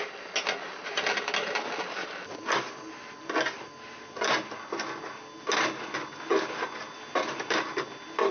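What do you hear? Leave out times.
Chef's knife cutting raw octopus: the blade clicks and scrapes against a ceramic dish.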